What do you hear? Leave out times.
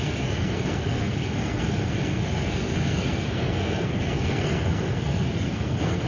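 R46 New York City subway car running across the steel Manhattan Bridge, heard from inside the car: a loud, steady rumble of wheels on rail.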